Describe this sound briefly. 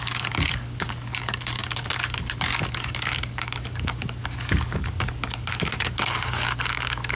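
Long fingernails scratching and tapping on a perforated Michael Kors bag, making dense runs of small sharp clicks.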